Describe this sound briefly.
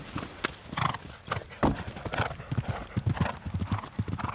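Horses galloping through a cross-country water complex.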